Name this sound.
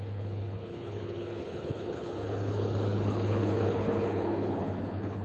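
motor grader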